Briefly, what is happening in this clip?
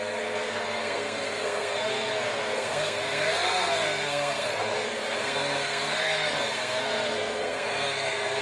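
Boxer mini skid steer's diesel engine running.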